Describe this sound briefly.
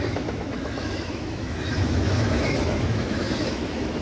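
A train running through the station.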